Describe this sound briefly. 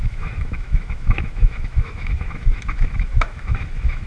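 Mountain bike riding over a bumpy forest dirt trail, heard through a rider-mounted action camera: a dense run of irregular low thumps and rattles from the jolts, with steady hiss over it.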